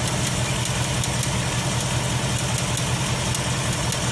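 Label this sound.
car engine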